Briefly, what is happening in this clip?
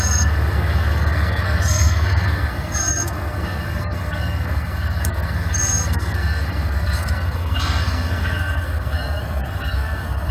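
Diesel locomotives of a CSX freight train, a GE ES44AC-H and a GE AC44CW, working as the train pulls out.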